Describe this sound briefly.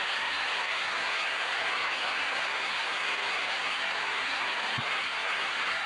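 Large audience applauding, a steady, dense clapping that holds at one level throughout, with a faint low electrical hum beneath.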